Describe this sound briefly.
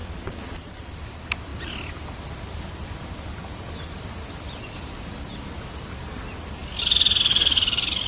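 Steady high-pitched insect chorus with bird calls over it.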